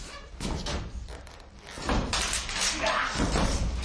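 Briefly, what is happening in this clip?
Stage-combat scuffle.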